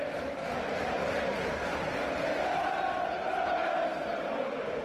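Football crowd in the stands chanting together, a dense mass of voices that swells about halfway through and then eases.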